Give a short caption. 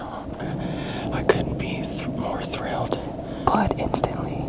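A man whispering, quietly talking in short phrases.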